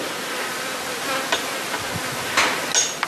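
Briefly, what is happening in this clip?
Scattered light metallic clicks and taps, a few of them sharp, as an arrowhead cold-forged from a spoon is shifted and adjusted in the jaws of a steel bench vise. A faint steady hum runs beneath.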